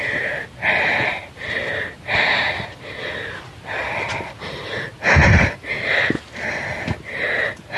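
A hiker panting hard, about two breaths a second, from the exertion of climbing toward the summit. A single low thump on the microphone comes a little past halfway.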